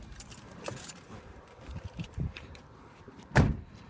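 Small clicks and knocks as a person climbs out of a 1995 Nissan Pathfinder, then the car door shut with a single loud thump about three and a half seconds in.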